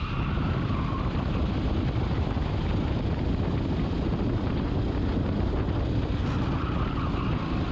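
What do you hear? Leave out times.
Racing kart engine running hard at full throttle through a lap, heard onboard over a dense rush of noise.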